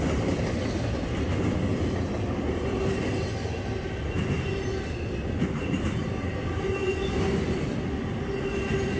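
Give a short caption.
Double-stack intermodal freight train's well cars rolling past at close range: a steady rumble of steel wheels on rail, with a thin ringing whine of the wheels over it.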